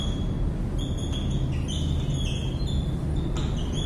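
Whiteboard marker squeaking as words are written on the board: a string of short high squeaks that shift in pitch, over a faint steady low hum.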